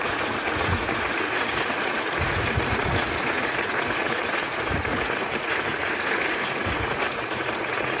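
Pan of peas, carrots and turkey meat simmering with a faint, steady bubbling, with soft knocks as a wooden spoon stirs through the vegetables.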